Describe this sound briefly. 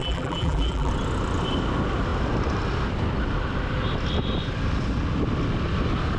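Continuous road traffic noise while moving through city streets, with a heavy, steady low rumble of wind on the microphone and a few short high beeps now and then.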